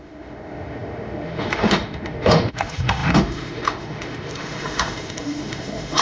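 Irregular clicks and knocks of a Cosori electric pressure cooker's lid being handled and lifted off its stainless steel inner pot, the loudest about two seconds in.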